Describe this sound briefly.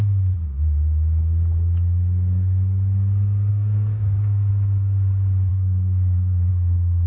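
Nissan pickup's four-cylinder engine heard from inside the cab while driving.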